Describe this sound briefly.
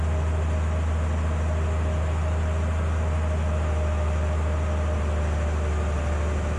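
A heavy vehicle engine running steadily at low speed, its pitch and level shifting abruptly a few times.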